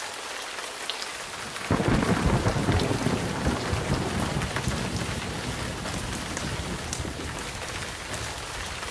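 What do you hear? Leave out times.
Heavy rain with rolling thunder.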